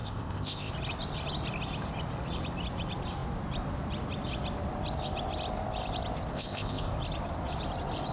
Chaumont-Gistoux, Belgique - Swallows
Swallows concert near an old farm. It was the end of the nap, they all went in the wind just after the recording.